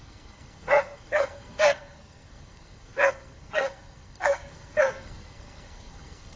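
A scent hound barking: seven short, sharp barks, three close together and then, after a pause, four more, each about half a second apart.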